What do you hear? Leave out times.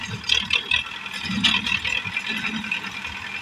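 Belarus MTZ-82 tractor's four-cylinder diesel engine running under load as it pulls and drives a small square baler, with the baler's mechanism clattering along with it.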